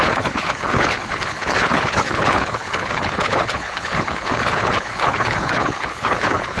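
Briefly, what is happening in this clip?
Express train running at speed, heard from an open window or door: a steady rush of air and wheel-on-rail noise with irregular clicks and rattles.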